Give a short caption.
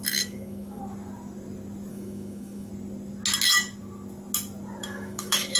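Knife clinking and tapping against a metal baking tray in irregular clicks while small pieces of butter are set on the batter, over a steady low hum.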